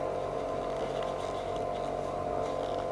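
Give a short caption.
A steady hum with several fixed tones, with faint rustling and light taps from a motorcycle seat being handled and fitted over the rear fender.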